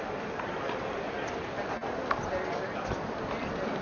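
A tennis ball tapped a few times on racket strings, sharp pocks a fraction of a second apart, over a steady murmur of spectator chatter.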